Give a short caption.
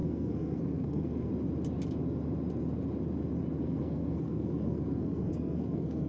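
Steady cabin roar of a jet airliner in flight, engine and airflow noise heard from inside the cabin.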